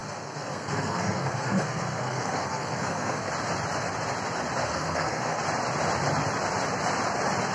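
Steady rain falling, a little heavier from about half a second in.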